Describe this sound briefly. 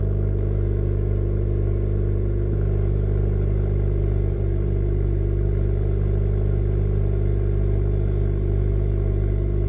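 Honda Civic Type R FL5's turbocharged 2.0-litre four-cylinder, breathing through a new stainless-steel cat-back exhaust, starts and idles steadily.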